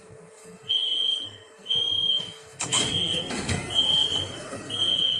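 Metro door warning beeps, a high tone sounding about once a second, while the train's doors and the platform screen doors slide open about halfway through. A steady hum stops as the doors open.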